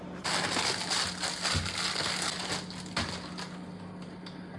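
Thin plastic wrapping crinkling and rustling as samosa pastry sheets are handled, starting about half a second in and lasting about three seconds, with a couple of sharper clicks. A faint steady low hum runs underneath.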